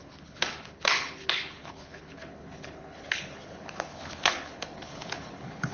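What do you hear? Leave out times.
Bottom cover of a Lenovo ThinkPad T480 laptop being pressed back onto the chassis, its plastic clips snapping into place in a scattered series of sharp clicks and crunches.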